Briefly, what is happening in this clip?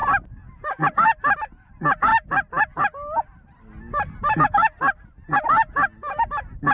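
A flock of geese calling overhead: a dense chorus of rapid, overlapping honks and yelps in long bursts with short breaks.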